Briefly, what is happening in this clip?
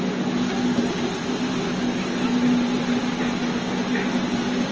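Moored navy ships' machinery humming steadily: two steady low tones over an even hiss, the sound of shipboard ventilation and generators running alongside the wharf.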